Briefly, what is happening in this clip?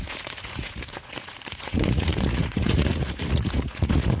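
Steady rain hiss, with irregular low rumbles and crackles as rain and gusts buffet the phone's microphone.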